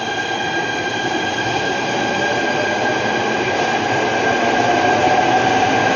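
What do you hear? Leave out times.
JR East E129 series electric multiple unit accelerating away from a platform: a steady high whine with a lower tone that slowly rises in pitch, over rolling noise, growing louder as the train gathers speed.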